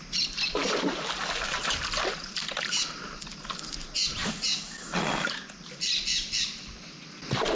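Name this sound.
bird calls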